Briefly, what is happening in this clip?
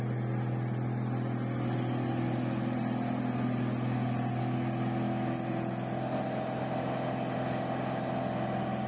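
Rice combine harvester running at work: a loud, steady drone of its engine and threshing machinery.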